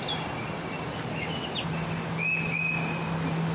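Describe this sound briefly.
Small birds chirping outdoors.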